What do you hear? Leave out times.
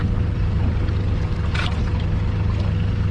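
Small fishing boat's engine running steadily, a low hum with a faint steady whine above it, with scattered sharp clicks and knocks now and then.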